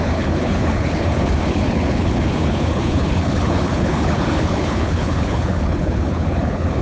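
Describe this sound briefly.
Ocean surf breaking and washing up the sand, a steady rush with a heavy low rumble.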